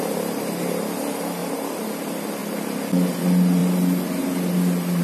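A motor vehicle's engine hums steadily and grows louder about two and a half seconds in, over the hiss of the flowing river.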